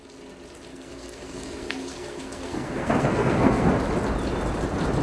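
Storm sounds: rain and a deep rumble of thunder fading in from very quiet, swelling to their loudest about two and a half to three and a half seconds in.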